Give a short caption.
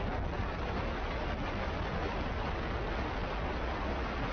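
Suzuki Jimny driving along at road speed: a steady rush of road and wind noise.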